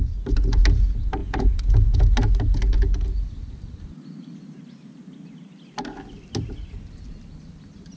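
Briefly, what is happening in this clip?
A bass being fought and lifted into a kayak.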